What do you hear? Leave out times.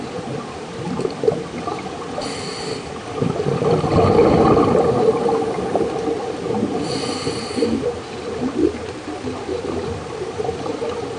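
Scuba diver breathing through a regulator underwater: a short hiss on each of several inhalations, and a rushing burble of exhaust bubbles on the longer exhalations, over a steady low hum.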